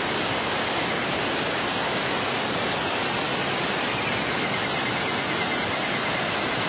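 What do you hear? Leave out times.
Steady, even rush of white water pouring over a rocky stream cascade at a small waterfall.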